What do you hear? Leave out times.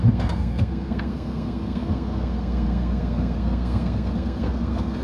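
JCB 3DX backhoe loader's diesel engine running steadily while the backhoe arm digs, with a few sharp knocks now and then.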